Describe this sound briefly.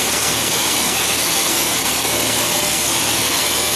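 Fortified rice kernel production machinery running: a loud, steady even hiss with a low hum underneath, unchanging throughout.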